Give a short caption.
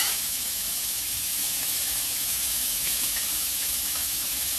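Beef sizzling in a hot frying pan, a steady hiss.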